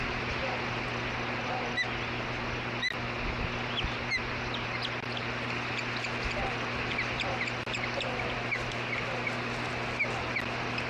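Ospreys chirping: a few loud, short whistled calls, then a quicker run of chirps from about five and a half seconds in. A steady low electrical hum and background noise lie under them.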